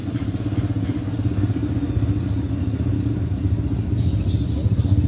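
A motor engine running steadily with a low rumble, growing slightly louder, with a brief high hiss joining about four seconds in.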